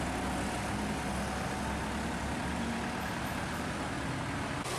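Heavy diesel truck engines running at low speed as loaded trucks crawl around a sharp bend, a steady low engine note over road noise. The sound changes abruptly near the end.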